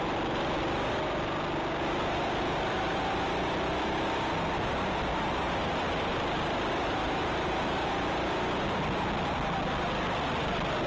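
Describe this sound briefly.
Go-kart engine running loud at racing speed, heard from on board the kart, its pitch rising and falling as it speeds up and slows through the turns.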